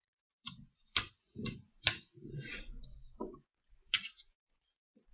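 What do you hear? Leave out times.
Paper packaging being crinkled, torn and unfolded by hand in several rustling bursts, with light clicks and knocks in between as small figurines are set down on a table.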